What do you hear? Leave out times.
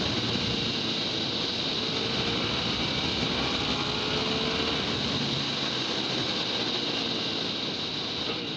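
Hyosung GT650R's V-twin engine under way at road speed, under heavy wind rush on the microphone.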